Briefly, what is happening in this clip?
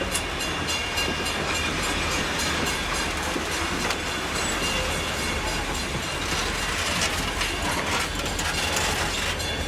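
Old steel passenger coaches of an excursion train rolling past at close range: a steady rumble of wheels on rail with clickety-clack over the rail joints.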